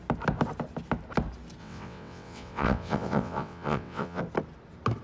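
Irregular clicks and taps of a screwdriver and screws against a car's plastic interior trim as the trim screws are taken out, in two short flurries with a quieter pause between them.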